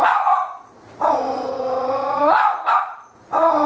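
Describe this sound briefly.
American Cocker Spaniel puppy barking in alarm at a robotic toy cat.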